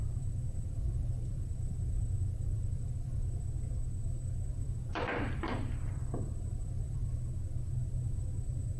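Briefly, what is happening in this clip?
Wire strippers and speaker wire handled on a tabletop.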